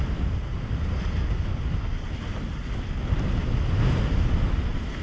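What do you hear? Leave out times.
Wind buffeting the camera microphone, with water rushing and splashing against a Bic Bamba raceboard as it sails across choppy water under a windsurf sail.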